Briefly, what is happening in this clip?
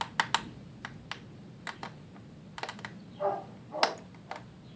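Irregular clicks and light taps of a small Phillips screwdriver and loose screws against the white plastic case of a 2007 MacBook as screws are backed out of the battery bay, with a few short bursts of handling noise.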